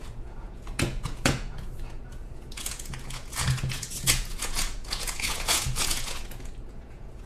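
A foil trading-card pack being torn open, its wrapper crinkling for a few seconds. There are a couple of sharp clicks before and after it.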